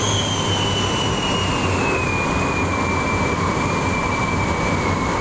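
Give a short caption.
MTR Tung Chung Line Adtranz-CAF electric multiple unit running at speed, heard inside the passenger car as a loud, steady rumble.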